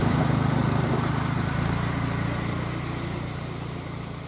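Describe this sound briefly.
Homemade motorized dog sled's 14-horsepower small gas engine running as the machine pulls away, its steady drone fading gradually into the distance.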